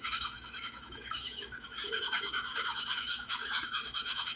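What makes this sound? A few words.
pencil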